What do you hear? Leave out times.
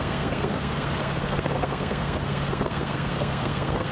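Motorboat under way, its engine running with a steady low drone over the rush of its wake, with wind on the microphone.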